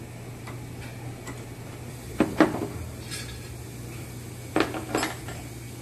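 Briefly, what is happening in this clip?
Metal handlebar parts clinking against each other as they are handled.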